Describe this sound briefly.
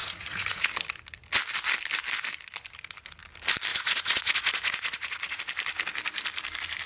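Paper packaging of an iPhone 13 box crinkling and tearing as it is opened.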